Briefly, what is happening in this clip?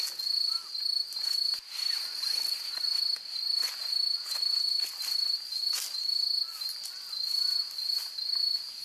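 Insects chirping in a high, rapid pulsing rhythm, with scattered light rustles and ticks.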